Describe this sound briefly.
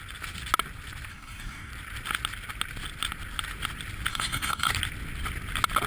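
Mountain bike riding fast down a loose gravel track: a steady crunch and hiss of tyres on stones, broken by many sharp clicks and knocks as the bike rattles over bumps.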